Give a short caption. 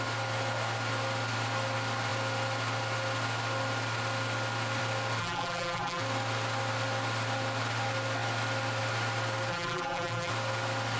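Steady machine hum and whir, with a few thin whining tones held throughout, from a running Niigata HN100B horizontal machining center and its six-pallet shuttle system as the pallets are moved.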